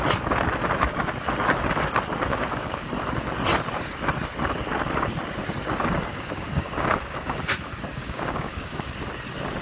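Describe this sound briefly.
Wind rushing steadily over the microphone of a moving motorcycle, with road and traffic noise underneath and a few sharp clicks.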